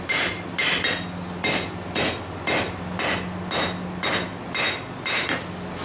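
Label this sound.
hammer on anvil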